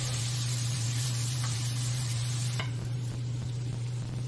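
Sliced meat sizzling as it stir-fries in a pan, stirred with chopsticks. The sizzle drops away about three seconds in, leaving a steady low hum.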